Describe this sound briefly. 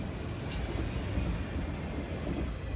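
Autorack freight cars rolling past, their steel wheels rumbling on the rails.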